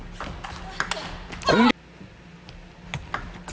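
Table tennis ball clicking off rackets and the table in a few quick sharp strikes during a rally. About halfway in, a short loud voice cuts in, the loudest sound, then only a few faint ticks follow.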